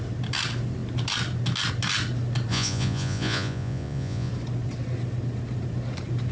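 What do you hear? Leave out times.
Paper craft pieces and a tape runner handled on a tabletop.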